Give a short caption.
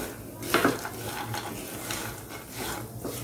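A spatula stirring and scraping chopped almonds, cashews, walnuts and raisins around a nonstick kadhai as they roast. The strokes are irregular, with a few sharper clicks of the spatula against the pan.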